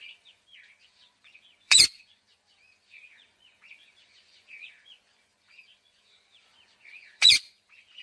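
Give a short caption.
Rose-ringed parakeets screeching.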